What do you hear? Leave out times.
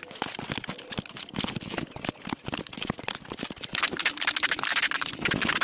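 Packing noise.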